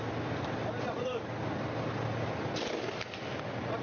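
Tank engine running with a steady low drone, with a few sharp metallic clicks near the end and men's voices over it.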